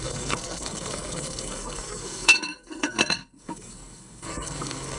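Chicken pieces sizzling in liquid in a glass pot as a spoon stirs them. About two and a half and three seconds in come a few sharp glass clinks as the glass lid is set on the pot, and after a short quieter spell the steady sizzle goes on.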